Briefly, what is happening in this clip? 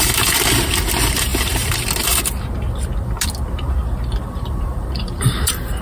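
A clear plastic food container handled in the hands.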